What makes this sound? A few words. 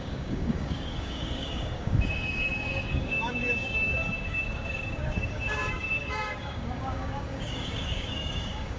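street traffic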